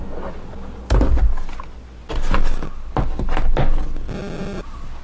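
Charging cables and small gadgets handled on a wooden desk: a USB-C cable unplugged from a laptop, with several sharp clicks and knocks as plugs and cables are picked up and set down. A brief rasping sound comes a little past four seconds in.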